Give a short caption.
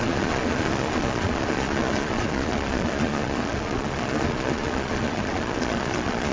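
Heavy thunderstorm rain falling steadily.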